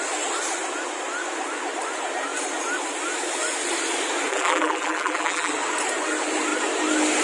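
Busy road traffic: cars, vans and motorcycles passing with a steady rush of engines and tyres, growing a little louder in the second half as vehicles pass closer. Over it, a short rising chirp repeats about two or three times a second.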